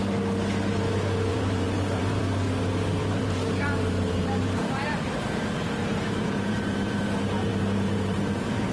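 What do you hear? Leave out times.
Demolition excavator's diesel engine running steadily as it works its grapple.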